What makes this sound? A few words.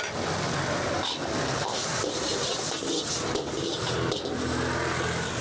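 wok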